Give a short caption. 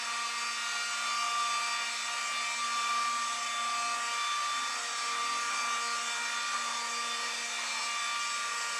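A couple of clicks.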